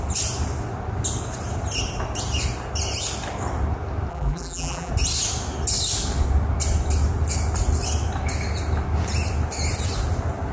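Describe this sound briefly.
A macaque sucking milk from a baby bottle.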